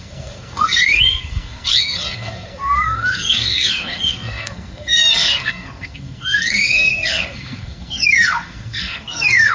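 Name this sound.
animal calls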